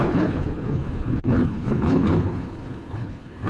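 Monster truck engine revving in repeated bursts, its pitch rising and falling, with a sharp knock about a second in and a loud surge of revs near the end.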